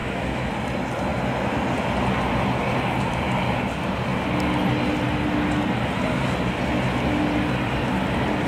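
An engine running steadily under a loud, even rushing noise, with a faint higher tone that comes and goes from about halfway in and again near the end.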